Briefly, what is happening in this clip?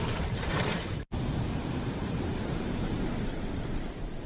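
Wind buffeting the microphone over the wash of small waves running up the sand.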